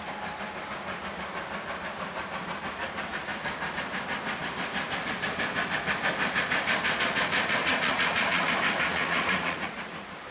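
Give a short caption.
GWR Castle-class steam locomotive approaching.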